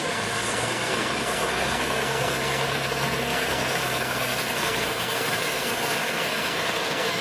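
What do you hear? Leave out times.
Beech 1900D's Pratt & Whitney PT6A turboprop engine spooling up during start.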